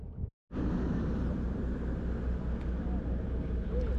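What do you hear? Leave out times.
Steady drone of a sport-fishing boat's engine under way, with indistinct chatter of people on deck.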